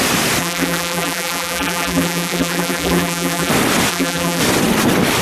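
Ocean surf breaking on a sandy beach: a steady rush of waves.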